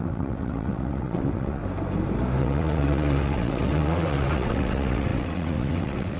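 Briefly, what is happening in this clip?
Heavy diesel engines of a Komatsu hydraulic excavator and dump trucks running, the engine pitch rising and falling several times as the machines work and a truck drives off.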